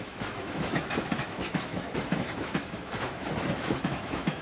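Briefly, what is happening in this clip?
Wheels of a long train of loaded oil-shale dump wagons clattering steadily over the rail joints as the wagons roll past.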